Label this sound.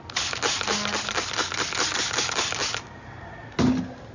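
spray bottle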